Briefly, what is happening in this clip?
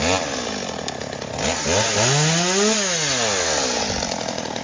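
Chainsaw revving up and down.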